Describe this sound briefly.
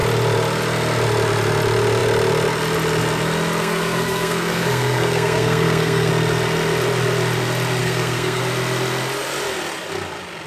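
Black+Decker jigsaw cutting through a 3/4-inch-thick bulkhead.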